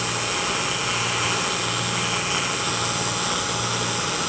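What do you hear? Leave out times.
Cordless drill spinning a small abrasive wheel at steady speed, grinding rust out of the eye of an old steel ball peen hammer head held in a vise.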